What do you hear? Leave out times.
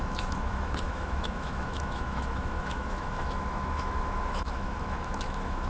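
Close-miked chewing and small wet clicks of food being handled by hand, as grilled chicken and rice are eaten. Underneath is a steady low hum with a thin, steady high tone.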